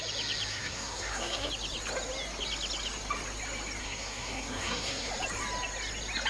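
Bush ambience: a steady high-pitched insect drone with scattered bird chirps and short trills, over a low steady rumble.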